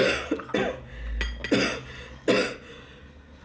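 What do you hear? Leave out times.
A woman coughing in a string of short, forceful coughs and throat-clearings with short pauses between them, as if choking on a mouthful of rice. The choking is staged as a prank.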